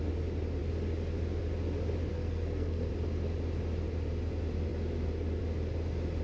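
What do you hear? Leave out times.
Steady low drone of a light single-engine propeller aircraft's engine and propeller, heard from inside the cockpit in level flight.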